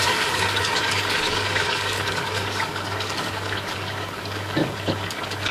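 Tomatoes, lentils and spices sizzling and crackling in a stainless steel pot, the sizzle fading as the freshly poured coconut milk cools the pan. Near the end come a couple of light knocks as the wooden spoon is laid across the pot's rim.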